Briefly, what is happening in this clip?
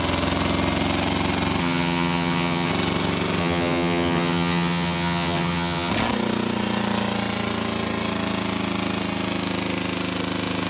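Freshly rebuilt 1776cc Volkswagen air-cooled flat-four running steadily on an engine stand.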